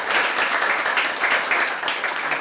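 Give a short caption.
Audience applauding.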